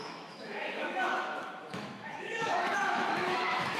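Basketball bouncing on a hardwood gym floor during live play, mixed with players and spectators calling out. The large hall adds echo, and the noise grows louder in the second half.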